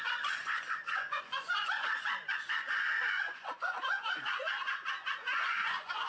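People laughing in quick, high-pitched bursts of giggles and snickers, cutting off abruptly at the end.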